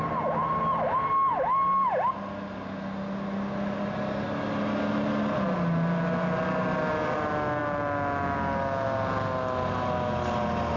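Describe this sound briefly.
A 1996 Pierce Dash fire engine responding under siren.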